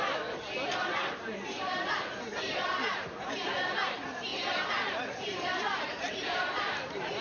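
Crowd chatter: many people talking at once, overlapping voices with no single voice clear.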